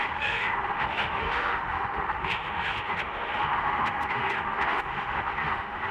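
Radio static hiss from an open radio or intercom channel, with faint garbled voice fragments in it, over a low rumble.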